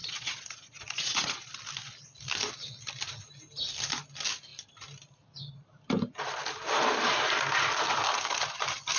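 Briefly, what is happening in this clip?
Old ceiling board being torn and broken apart by hand.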